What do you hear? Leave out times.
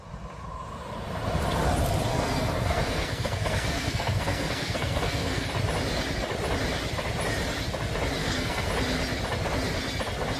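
Passenger train of SBB EuroCity coaches hauled by an electric locomotive, approaching and passing close by at speed.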